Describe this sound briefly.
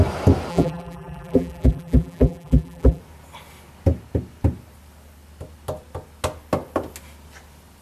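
Knuckles knocking on a Corvette's cabin floor covered in foil-faced sound deadener: a knock check of how well the freshly installed first-stage deadener damps the panel.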